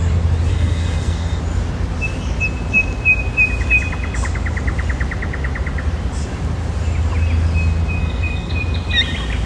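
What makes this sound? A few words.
bird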